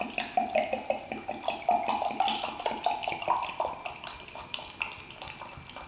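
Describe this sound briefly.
Home-brewed ale glugging out of a swing-top bottle into a pint glass.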